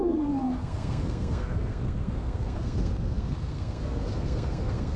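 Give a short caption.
Wind rushing over a skier's action-camera microphone during a downhill run, a steady loud rumble, with skis running over packed snow.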